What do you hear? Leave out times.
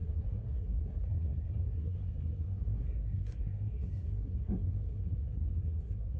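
Steady low rumble of a car driving slowly, heard from inside the cabin: engine and tyre noise, with a couple of faint knocks.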